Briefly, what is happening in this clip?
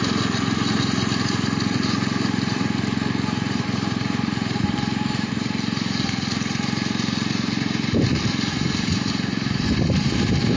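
A Merry Tiller with a rotary mower attachment, its small petrol engine running steadily while it cuts grass.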